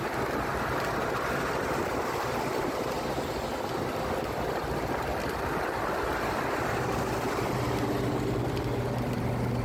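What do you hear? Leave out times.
Wind and road noise inside a car at highway speed, with its engine running steadily underneath.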